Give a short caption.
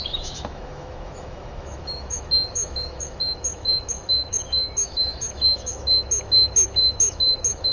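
Small songbirds calling: a long, evenly repeated series of short high chips, broken by other brief chirps and trills.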